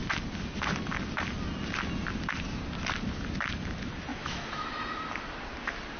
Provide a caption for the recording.
Footsteps in countryside
Me walking in the countryside, passing over a small wooden bridge.
footsteps, bridge, countryside, wood